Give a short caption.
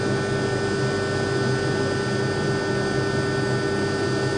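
Steady electrical hum made of several fixed tones over a faint hiss, cutting in after a moment of silence.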